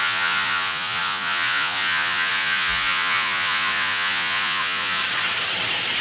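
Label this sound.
shower sprayer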